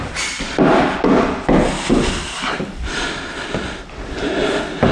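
A squeegee dragged across wet paint protection film on a car hood, pushing the slip solution out from under the film. There are several short, sudden scraping strokes in the first two seconds, then a quieter steady rubbing.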